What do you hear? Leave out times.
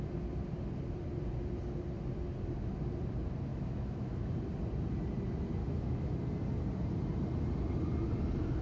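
Airbus A321 jet engines heard from inside the cabin, a steady idling hum with a constant low tone.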